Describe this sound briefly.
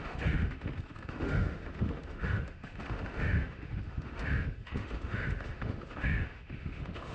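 Full-suspension enduro mountain bike (Giant Reign Advance) ridden fast down a rough dirt trail: tyres on dirt, with irregular knocks and chain and frame rattle over bumps and roots, under steady wind noise.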